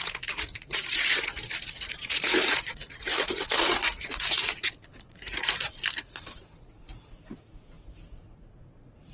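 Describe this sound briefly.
Foil wrappers of Panini Origins football card packs being torn open and crinkled by hand.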